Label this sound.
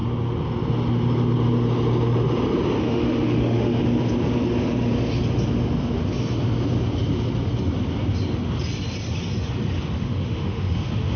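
freight train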